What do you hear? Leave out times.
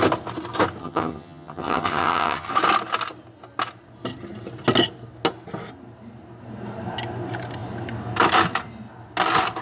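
Ice cubes clattering and clinking as they are worked out of a freezer ice tray and scooped with a metal spoon into a mug.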